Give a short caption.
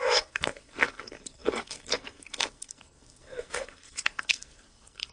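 Close-miked chewing of raw yellowtail sashimi, with many small mouth clicks.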